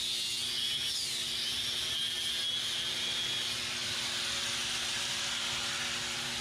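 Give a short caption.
Electric angle grinder cutting into a steel truck frame rail, a steady high whine that wavers in pitch as the wheel bites into the metal.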